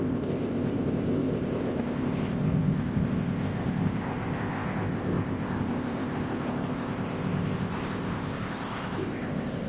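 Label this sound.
train station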